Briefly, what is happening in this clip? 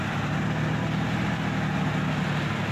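Sonalika DI-50 RX tractor's diesel engine running steadily, heard close up from the driver's seat.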